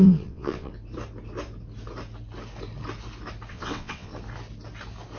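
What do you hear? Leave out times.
Close-miked chewing and mouth sounds of a person eating a seafood boil: irregular wet smacks and clicks.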